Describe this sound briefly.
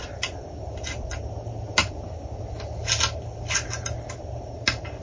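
Allen key turning a threaded rear sling stud into a wooden rifle stock by hand.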